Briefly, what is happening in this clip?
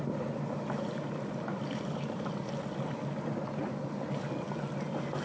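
Nautor's Swan 46 sailing yacht under way through calm water: a steady low running hum with water moving along the hull. A handful of light clicks and knocks are scattered through it.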